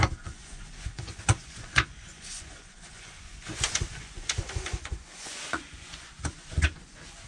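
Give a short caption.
Scattered knocks, clicks and rattles of a table being set up inside a small camper, with stretches of low rumbling bumps.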